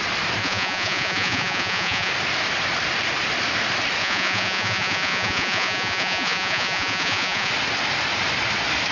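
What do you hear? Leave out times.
Heavy downpour of thunderstorm rain: a steady, unbroken hiss of rain pouring down on the ground and foliage, with no let-up.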